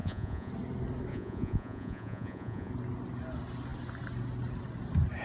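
Steady low hum of a motor running in the background, with a few faint clicks.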